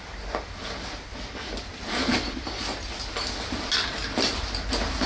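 Nylon carry bag being handled: fabric rustling, with scattered light clicks and clinks as metal carabiners and a pulley are pushed into its pouches.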